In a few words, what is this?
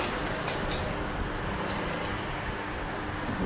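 background noise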